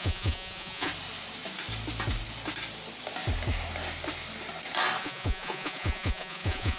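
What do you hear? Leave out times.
Mashed ripe banana sizzling in hot ghee in a metal kadhai, with a steel spatula scraping and clicking against the pan as it is stirred and pressed.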